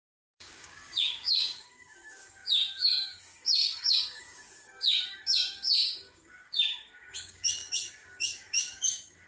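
Caged long-tailed shrike (cendet) giving a long series of loud, sharp, short call notes, starting about half a second in: at first in quick pairs, then faster and more evenly spaced from about halfway. The calling is that of a bird in breeding mood.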